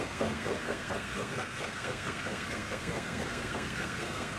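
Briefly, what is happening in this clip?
BR Standard Class 8 three-cylinder Pacific No. 71000 'Duke of Gloucester' running under steam, heard from the footplate.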